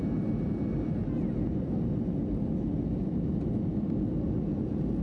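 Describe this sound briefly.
Steady in-flight cabin noise of a Boeing 737-500: the even, low drone of its CFM56-3 jet engines and the airflow over the fuselage, heard from a window seat.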